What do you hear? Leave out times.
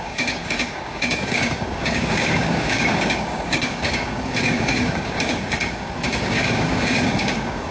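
Express passenger train running through at speed behind an electric locomotive.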